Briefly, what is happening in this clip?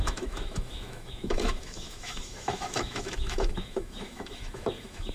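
Scattered clicks, knocks and a few dull thumps from hands working at a car's boot lock mechanism, handling the latch and lock parts while fitting a remote boot-opening actuator.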